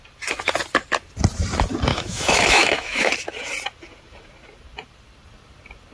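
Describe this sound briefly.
Hands rummaging in a canvas zippered cosmetic bag and handling small cardboard sample boxes and a glass dropper vial: several short bursts of rustling.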